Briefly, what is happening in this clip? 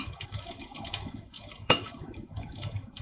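Rice and chicken sizzling and crackling in a cast-iron skillet, with chopsticks stirring and tapping in the pan.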